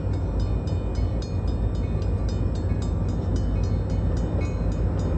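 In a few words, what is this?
train horn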